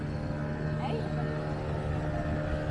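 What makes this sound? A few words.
engine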